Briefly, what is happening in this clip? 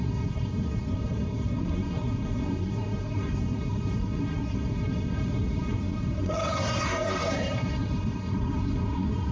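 Steady low rumble of the waiting train's diesel engine.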